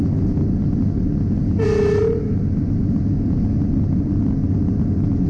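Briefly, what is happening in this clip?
Diesel train running along the rails with a steady, loud low rumble.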